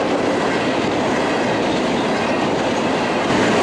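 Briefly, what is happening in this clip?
Double-stack intermodal container train's well cars rolling past at close range: a loud, steady rumble of steel wheels on rail with repeated wheel clicks.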